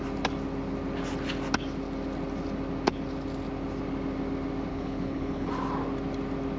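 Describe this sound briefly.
Axe chopping into ice and frozen muck around a frozen-in sump pump: irregular sharp strikes, over the steady hum of a Case wheel loader's engine idling.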